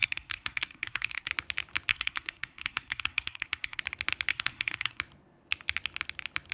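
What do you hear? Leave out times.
Typing on a Dots87 mechanical keyboard with Briny switches, a PC plate and GMK Oblivion keycaps: a fast, continuous stream of keystroke clacks.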